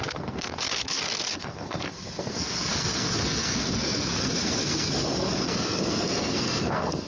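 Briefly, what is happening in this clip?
Wind buffeting the microphone on a moving motorbike.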